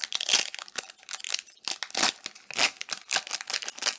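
Plastic trading-card pack wrappers crinkling and tearing as packs are opened and handled, in a long run of irregular crackling rustles.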